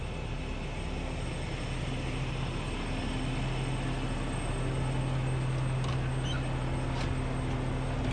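Kenworth semi tractor's diesel engine idling with a steady low drone that grows louder about halfway through. Near the end come a few light metal clicks as the chain box on the truck is opened.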